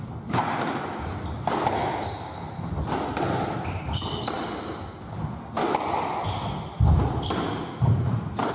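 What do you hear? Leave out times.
Squash rally on a wooden court.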